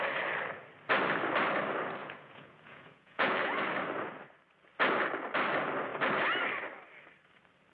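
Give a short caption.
Gunfight on an old film soundtrack.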